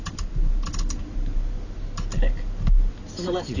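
Computer keyboard keys tapped in a few small groups of quick clicks, over a low hum; a voice starts up near the end.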